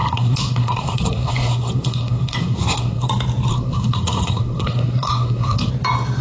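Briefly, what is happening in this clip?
Slime being squeezed and pulled out of a clear plastic tub by hand.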